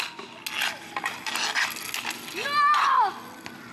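Sharp clacks of hockey sticks against the puck and the court surface during a roller hockey play, several in the first two seconds or so. They are followed about three seconds in by a single shout that rises and falls in pitch.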